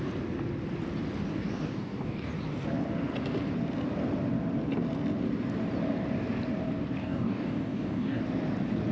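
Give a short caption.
Steady wind on the microphone and water around a kayak.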